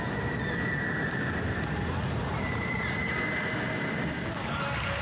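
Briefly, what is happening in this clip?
A basketball bouncing on the court in a large, near-empty sports hall, among indistinct voices.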